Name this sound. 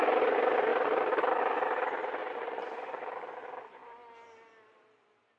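rally car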